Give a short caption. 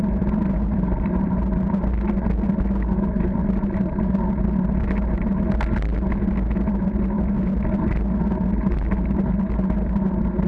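Steady wind and tyre rumble picked up by a camera mounted on a moving bicycle on a tarmac path, with a steady hum and scattered small clicks and knocks from bumps and rattles.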